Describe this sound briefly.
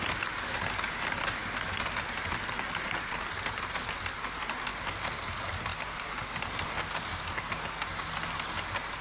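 HO scale model trains running on KATO Unitrack: a dense, fast clicking and rattle of model wheels on the rails. It grows louder as an E5 Shinkansen model passes close by.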